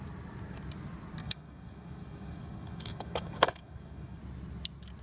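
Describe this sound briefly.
Small metal parts and hand tools clinking and clicking against the lifting hook's clutch mechanism and an aluminium tool case during hand assembly: scattered sharp clinks.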